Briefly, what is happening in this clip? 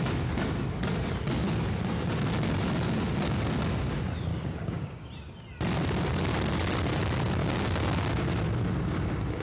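Fireworks display.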